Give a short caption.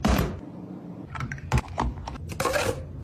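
Plastic snack wrappers crinkling and rustling, with many light clicks and taps as individually wrapped snacks are dropped into a clear plastic storage bin.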